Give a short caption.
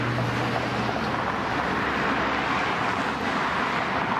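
Road vehicle noise: a car engine hum with steady road and tyre noise.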